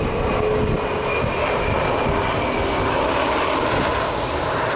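Steady, loud rumbling noise with a faint droning tone over it.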